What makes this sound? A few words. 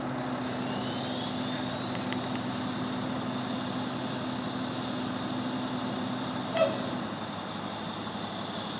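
fire engine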